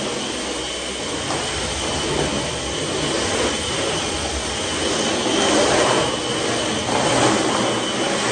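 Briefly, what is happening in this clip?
Dyson cordless stick vacuum cleaner running with a steady high motor whine as its head is pushed over a wooden floor.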